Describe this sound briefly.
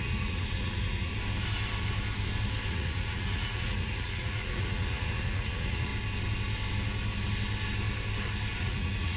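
Nearly 30-year-old wood lathe running with a steady hum while a chisel cuts a spinning wooden pen blank, the cutting adding a hiss that comes and goes with each pass.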